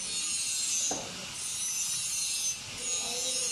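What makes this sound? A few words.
knife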